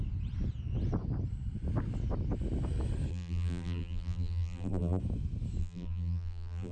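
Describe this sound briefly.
Brushless electric motor of a Team Associated Apex2 Hoonitruck RC car whining, its pitch rising and falling over and over as the throttle is worked. Heavy wind rumble on the microphone runs underneath.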